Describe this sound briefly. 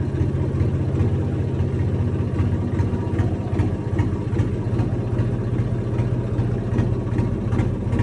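Tractor diesel engine running steadily with a low, even drone, with scattered light rattles and clicks over it.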